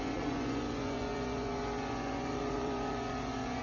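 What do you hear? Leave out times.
Heidelberg paper folding machine running steadily, a constant hum of its motor and rollers with several held tones.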